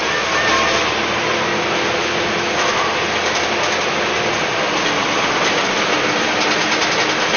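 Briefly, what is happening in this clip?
Interior noise of a Volvo Olympian 12 m double-decker bus heard from the upper deck.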